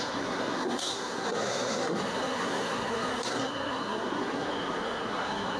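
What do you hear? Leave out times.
Semi-automatic bottle labeling machine running a labeling cycle.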